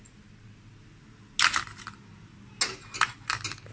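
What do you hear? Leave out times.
Irregular light clicks and crackles, in clusters, as prawns and filling are spooned into crisp fried wonton cups in a metal muffin tin: the spoon knocking on the tin and the brittle fried wrappers crinkling.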